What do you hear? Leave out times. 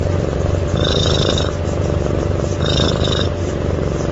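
Tuxedo cat purring steadily while being scratched on the head.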